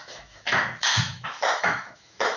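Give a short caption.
Table tennis rally.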